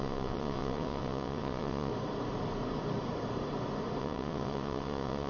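Steady low hiss of room tone and microphone noise, with no sweep tone audible.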